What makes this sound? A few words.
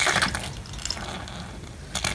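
espresso machine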